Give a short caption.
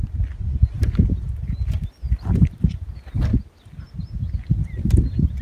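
Wind buffeting the microphone outdoors: an uneven low rumble that swells and drops, with a few faint clicks.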